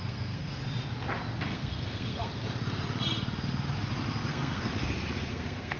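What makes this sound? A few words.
vehicle engine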